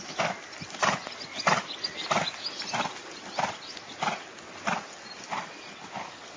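Horse cantering on a soft arena surface, its stride beating steadily at about three strides every two seconds.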